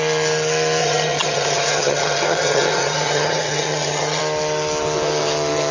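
Engine of a radio-controlled de Havilland DH.60 Moth model floatplane droning steadily in flight, its pitch nearly even and easing down slightly. A single sharp click about one and a half seconds in.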